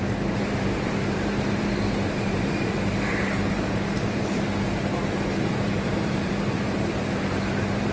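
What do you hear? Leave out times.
Steady machine hum with one constant low tone over a low rumble, unchanging.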